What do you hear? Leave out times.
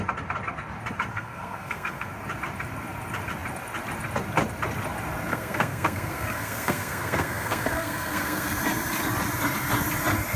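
A 457 mm gauge miniature steam train running along its track, its wheels clicking over the rail joints.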